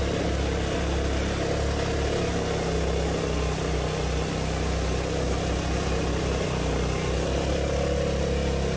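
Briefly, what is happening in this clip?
Motorbike engine running under way on a road.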